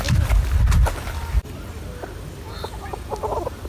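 A free-range hen clucking, over low wind rumble on the microphone that cuts off abruptly about one and a half seconds in. After that it is quiet, with a few faint short calls.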